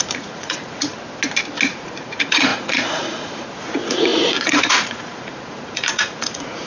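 Irregular sharp metallic clicks and clinks as an ignition coil and its mounting hardware are handled and fitted onto a bracket on a Kohler Command Pro V-twin engine. The loudest click comes about two seconds in, with a cluster of clicks near five seconds and a few more shortly after.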